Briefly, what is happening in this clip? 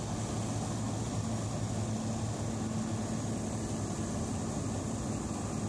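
Claas Mercator 60 combine harvester running while harvesting wheat: a steady engine drone over the noise of its working machinery.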